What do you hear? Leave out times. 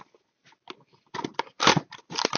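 Cardboard trading-card boxes being torn open and foil card packs crinkling as they are handled: irregular bursts of tearing and rustling with short pauses.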